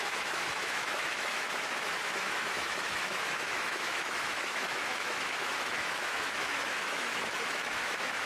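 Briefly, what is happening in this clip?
A concert-hall audience applauding.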